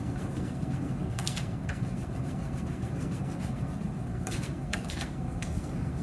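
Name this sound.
crayon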